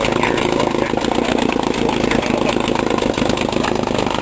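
1958 Johnson Sea Horse 18 hp two-cylinder two-stroke outboard motor running steadily at a fast even putter, warming up after a cold start.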